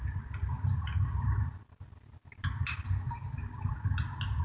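Scattered faint clicks and light clinks of a small bowl knocking against a pan rim as sesame paste is scraped out of it with the fingers, over a low hum, with a brief drop-out about one and a half seconds in.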